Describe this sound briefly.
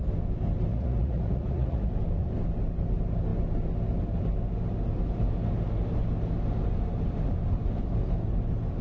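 Bus engine and road noise heard from inside the driver's cab while cruising at highway speed: a loud, steady drone with a low engine hum running under it.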